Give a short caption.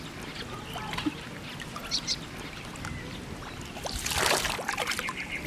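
Shallow river water splashing and sloshing as a person sits, rolls and stands up in it, in irregular bursts with quieter trickling between them.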